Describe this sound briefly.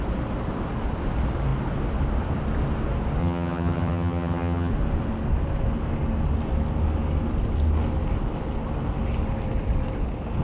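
Steady wind noise rumbling on the camera microphone of a mountain bike in motion, with the tyres rolling over wet pavement.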